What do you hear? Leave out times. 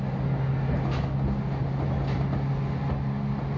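JR Kyushu 811 series electric train's motor car running at speed, heard from inside the car: a steady electric motor and gear hum over wheel-on-rail rumble.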